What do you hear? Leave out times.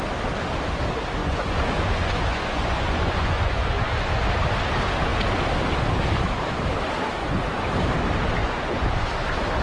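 Sea waves washing onto a beach, with wind buffeting the microphone.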